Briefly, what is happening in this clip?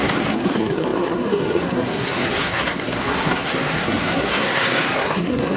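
Wind rushing over the camera microphone of a fast-moving skier, mixed with the steady hiss and scrape of skis running over packed, groomed snow, with a few brief dips in level.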